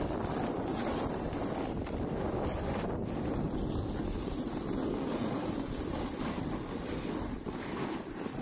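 Wind rushing over the microphone of a camera carried down a ski slope, with the hiss of the filmer's edges sliding on packed snow. It is a continuous, loud rush that dips briefly near the end.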